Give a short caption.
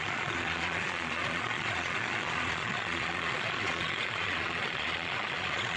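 Diesel tractor engines running steadily under load as they pull rotary tillers through dry soil, a low engine hum under the broad churning noise of the tiller blades.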